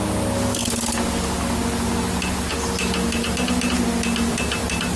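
Ratchet clicking from a torque wrench turning a 10 mm camshaft bearing cap bolt down. There is a quick run of clicks about a second in, then a string of spaced single clicks.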